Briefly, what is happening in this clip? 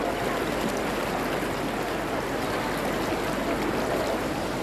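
Fast-flowing floodwater rushing across and over a road in a steady, continuous rush of water.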